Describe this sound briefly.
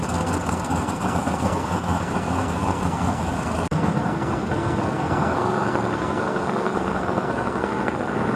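Race engines of Camaro and Mustang drag cars.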